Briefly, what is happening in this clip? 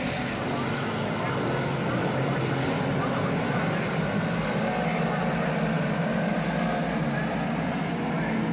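A field of 358 Modified dirt-track race cars, small-block V8s, running laps together in a continuous loud engine noise whose pitch rises and falls as the cars accelerate off the turns and pass.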